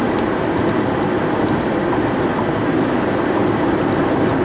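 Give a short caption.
Steady road and engine noise inside a car's cabin at highway speed, an old four-cylinder car climbing a long mountain grade. The sound is an even rumble with no sudden events.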